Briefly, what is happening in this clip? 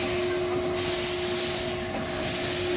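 Sri Lanka Railways Class B1 steam locomotive No. 340 'Frederick North' moving slowly under its own steam.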